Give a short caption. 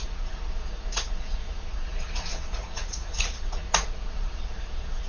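Paper towel crinkling and rustling as hands fold and press it around a block of tofu, with about five short crackles over a steady low hum.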